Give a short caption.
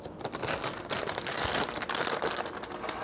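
Whole black peppercorns being shaken out of their container into a pot of vinegar sauce.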